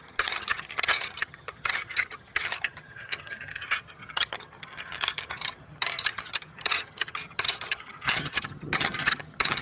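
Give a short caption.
Wooden marble run in motion: marbles clicking, knocking and rattling as one ball rolls down and its weight lifts the other balls up one step each on wooden lever steps.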